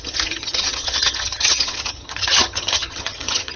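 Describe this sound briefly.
Foil trading-card packs torn open by hand, the wrappers crinkling and tearing in irregular bursts.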